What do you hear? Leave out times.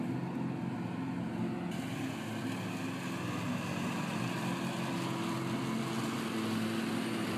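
Small petrol engine of a tracked remote-control mower running steadily as it tows a lawn sweeper over leaf-covered grass.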